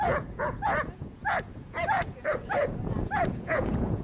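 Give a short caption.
Dog barking at a protection helper while guarding him.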